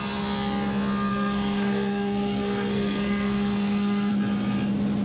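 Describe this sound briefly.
Woodmaster 725 planer with a helical cutterhead running steadily while hardwood boards are fed through it: a loud, even hum with a steady whine above it.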